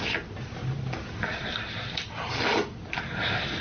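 Close-up wet chewing and lip-smacking of a mouthful of saucy curried chicken, with a run of short sticky clicks and a louder smack a little past halfway.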